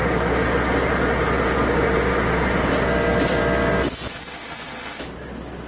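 A loud, steady machine noise for about four seconds. Then comes about a second of arc welding on square steel tubing, a bright crackling hiss that cuts off suddenly.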